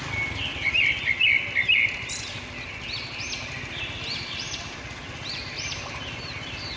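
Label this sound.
birds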